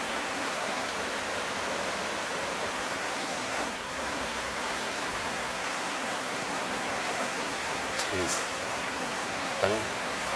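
Steady, even rushing outdoor noise with no clear rhythm, with two short high chirps about eight seconds in.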